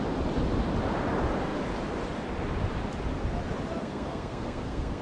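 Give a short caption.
Ocean swell surging and breaking in white water against a rock ledge just below, with wind buffeting the microphone.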